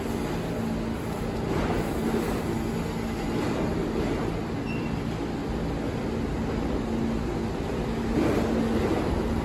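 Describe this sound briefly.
R46 subway train pulling out of an underground station, its cars running past with a steady rumble of wheels on rail, a low steady hum and sharp clacks now and then as wheels cross rail joints.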